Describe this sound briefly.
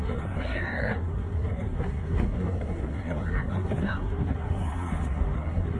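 Steady low rumble of a motorhome's engine and road noise, heard inside the cab while it is driven along the highway.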